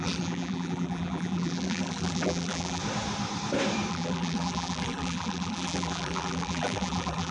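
Steady outdoor background rumble with a low hum that fades about one and a half seconds in, and a few soft knocks from handling things, near the middle and toward the end.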